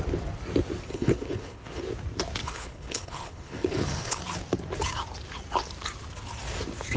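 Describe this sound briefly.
Fresh snow crunching as it is scooped up by hand, bitten and chewed, in an irregular run of sharp crunches.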